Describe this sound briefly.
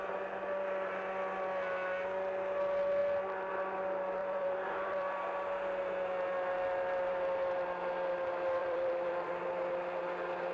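Electric immersion blender running in a stainless steel bowl, puréeing potato and wild garlic soup: a steady motor whine.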